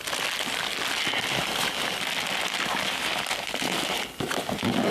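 Plastic packaging and a nylon sling pack's pouch rustling and crinkling as first-aid supplies are handled and stuffed back in, with scattered small clicks and taps.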